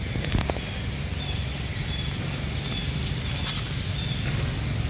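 Outdoor forest ambience: a steady low rumble on the microphone, a couple of sharp clicks about half a second in, and faint short high-pitched chirps.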